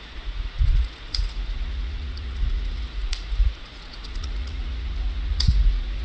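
Computer keyboard keystrokes, a few scattered taps as a short shell command is typed, over a low steady electrical hum.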